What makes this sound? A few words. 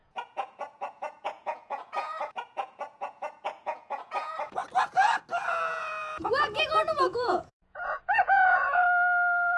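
chicken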